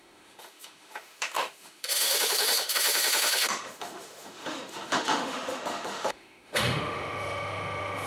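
A hand file rasping on the metal coupling nut set in a plywood lathe wheel, in quick strokes, after a few clicks as the wheel is handled. About six seconds in, the homemade lathe's electric motor switches on and runs steadily, with a high hum.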